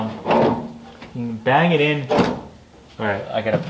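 Steel firewall panel clunking and knocking against the car body as it is worked into place by hand, with one sharp knock a little over two seconds in; men talking under it.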